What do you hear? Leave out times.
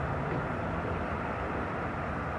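Jet engines of a Boeing 737-300 (CFM56-3 turbofans) rumbling steadily, heard from a distance as the airliner lands and rolls out along the runway.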